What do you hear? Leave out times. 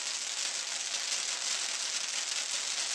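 Ground-firework spark waterfall burning, a dense steady hissing crackle much like heavy rain.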